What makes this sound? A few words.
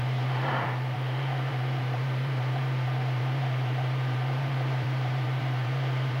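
hum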